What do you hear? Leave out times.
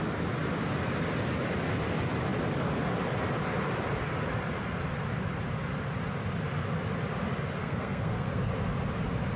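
Ocean surf breaking and washing up the beach.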